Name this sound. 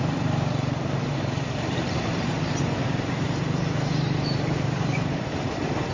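train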